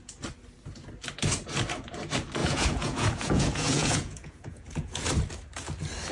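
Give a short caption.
Scissors cutting into a large cardboard box.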